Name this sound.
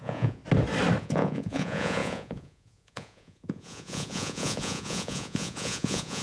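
hand saw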